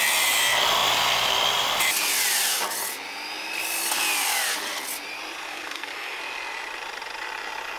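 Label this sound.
chop saw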